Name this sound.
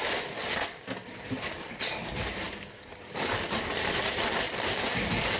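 rustling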